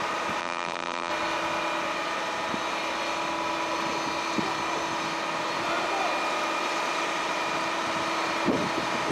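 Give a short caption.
Steady drone of a Volvo FM aerial platform truck's engine running to power the boom as it is moved.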